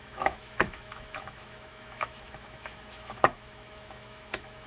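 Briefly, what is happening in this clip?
Irregular sharp clicks and taps of metal reel parts as the line guide shield is worked into the pinholes of the side plates on a Penn Peer 209 levelwind reel frame, about seven clicks spread unevenly.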